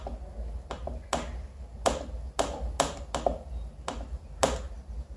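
About ten sharp clicks at uneven spacing: a finger tapping the touch sensor of a homemade touch-lamp circuit, switching its LED panel on and off.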